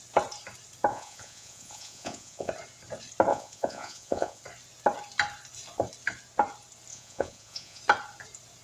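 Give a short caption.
Spatula scraping and knocking against a wok while stir-frying eggplant.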